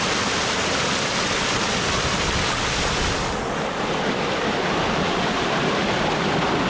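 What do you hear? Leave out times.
A rocky creek rushing and splashing over boulders in a small cascade.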